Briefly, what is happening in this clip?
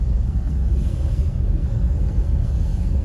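Jeep Gladiator driving along a wet gravel road, heard from inside the cab: a steady low rumble of engine and tyres, with a few faint ticks.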